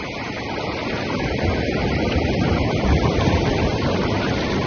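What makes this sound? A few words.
surf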